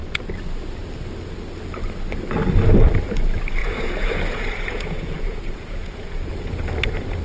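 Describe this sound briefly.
Rough, shallow sea heard underwater through an action-camera housing.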